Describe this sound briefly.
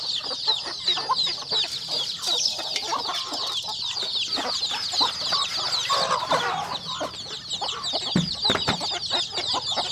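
Chickens calling continuously, many high, rapid peeps overlapping into a steady chorus.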